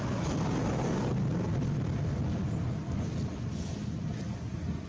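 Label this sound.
vehicle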